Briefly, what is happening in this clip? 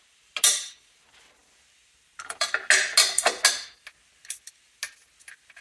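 Sharp metal clicks and knocks as a viscous fan clutch is handled and fitted onto the engine's pump hub.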